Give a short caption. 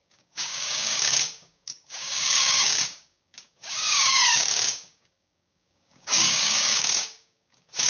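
Handheld power drill driving bolts into a Polaris Sportsman 800 engine in about a dozen short trigger bursts, each a whine that rises and falls as the bolt runs in and seats.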